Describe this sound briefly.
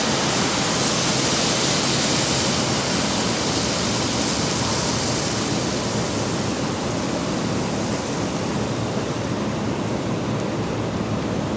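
Steady hiss of traffic on a rain-soaked street: tyres swishing over wet pavement, mixed with falling rain.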